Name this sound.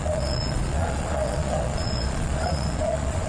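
insects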